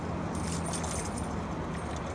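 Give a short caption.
Spinning reel being cranked to bring in a fish.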